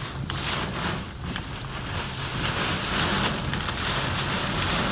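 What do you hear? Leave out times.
Heavy rain pouring on a car's windows and body, heard from inside the car: a dense, steady hiss with a steady low hum underneath.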